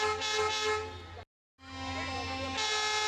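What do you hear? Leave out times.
Train horn.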